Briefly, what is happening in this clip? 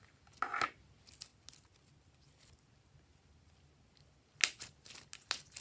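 Sharp clicks and sticky crackling as a small plastic slime container is handled and glitter-covered slime is pulled and pressed out of it by hand. The sounds come in two clusters.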